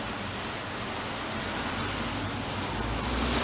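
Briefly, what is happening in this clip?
Hankyu non-step city bus driving past close by.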